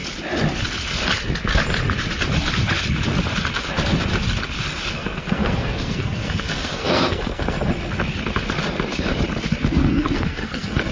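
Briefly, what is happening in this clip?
Mountain bike rolling downhill on a dirt singletrack: steady tyre noise on the dirt, with a running rattle and irregular knocks as the bike goes over roots and bumps.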